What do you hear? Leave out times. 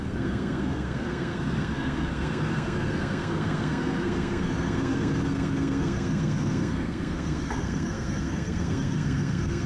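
Passenger train running on a mountain railway, heard from its rear door: a steady rumble of wheels on the rails.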